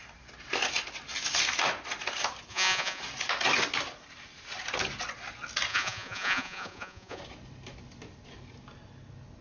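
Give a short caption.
A small cardboard box being opened by hand.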